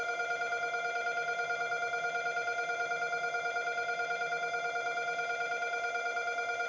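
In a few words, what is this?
departure bell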